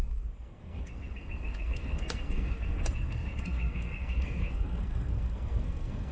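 Wind buffeting and road rumble on the microphone of a moving push bike. From about a second in to near five seconds a high, thin ticking buzz runs alongside it, then stops.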